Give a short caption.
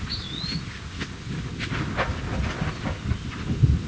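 Lumber knocking and clattering against wooden stud framing as a long rafter board is worked into place, with scattered sharp knocks throughout.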